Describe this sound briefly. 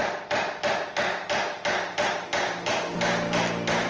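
Small hammer tapping small wooden pegs into a wooden model boat hull.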